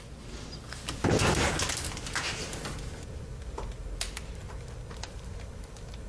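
A dull thump about a second in, followed by faint scattered clicks and scuffs of someone moving about in a small indoor space.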